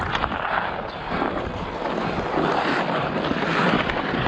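Ice skate blades scraping and gliding over outdoor rink ice in strides, with wind buffeting the microphone.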